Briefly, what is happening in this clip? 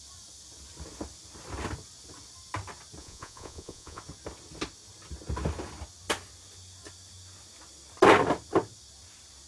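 Plastic cassette tape cases clacking and knocking as they are handled, taken out of a cardboard box and set onto wooden shelves, in scattered irregular clatters with a few louder bunches. A steady high hiss runs underneath.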